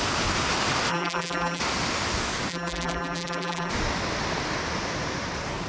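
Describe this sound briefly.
Sea swell washing against a rock ledge below, mixed with wind on the microphone.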